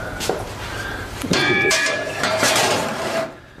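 Cut steel plate handled and set down on a perforated steel welding table: light metal knocks, then about a second and a half in a louder clang that rings with several clear tones for nearly two seconds before dying away.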